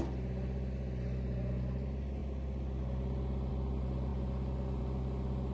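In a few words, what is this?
backhoe loader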